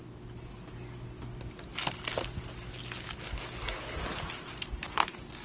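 Paper rustling and crinkling as craft pieces are handled, with a few light clicks and taps, starting about one and a half seconds in over a low steady hum.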